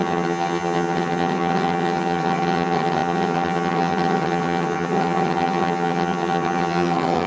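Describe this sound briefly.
Bernardo Profi 550 WQV metal lathe running unloaded at about 2000 rpm, its 750 W motor and spindle giving a steady whine of several tones.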